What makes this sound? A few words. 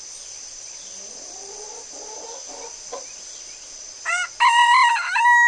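rooster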